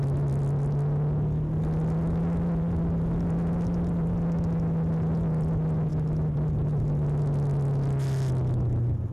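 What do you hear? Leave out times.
Legend race car's Yamaha four-cylinder motorcycle engine running hard at racing speed.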